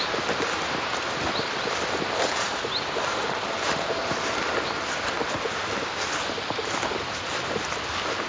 Ulflingen, Luxemburg - Nature path Cornelys Millen, wooden pathway
Auf den Naturpadweg Cornelys Mllen auf einem geschwungenen Weg mit Holzbohlen der hier über und durch ein Feuchtbiotop führt das von zwei Gattern begrenzt ist. Der Klang der Schritte auf den Holzbohlen.
On the nature path way Cornelys Millen on a curved path with wooden planks that leads over and through a wetland biotope. The sound of the steps on the planks.